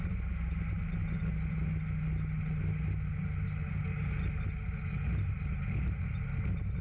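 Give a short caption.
Citroën Saxo VTS rally car's four-cylinder engine heard from inside the cabin, running hard at speed with road and tyre noise.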